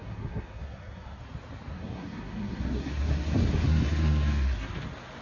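Audi R8 Spyder driving off past the camera, its engine growing louder as it passes, loudest about three and a half seconds in, then falling away quickly as it moves off down the street.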